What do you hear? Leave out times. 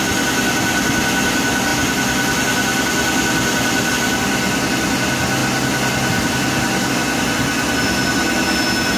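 CNC lathe running steadily, its spindle hum full of steady tones, while the insert takes its first turning cut along a 50 mm bar under power feed.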